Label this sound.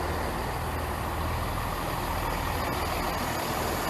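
train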